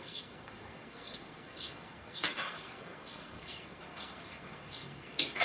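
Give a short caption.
Fork and spoon clinking and scraping against a ceramic plate.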